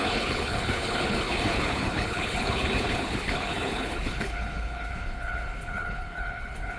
Traffic Sound, Traveling by train, Binaural recording, Zoom H6+ Soundman OKM II
Taoyuan County, Taiwan, 9 December 2013, 15:49